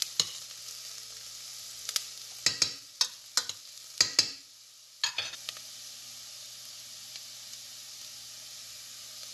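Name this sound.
frying food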